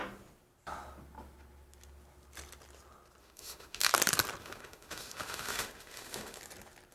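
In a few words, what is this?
plastic bag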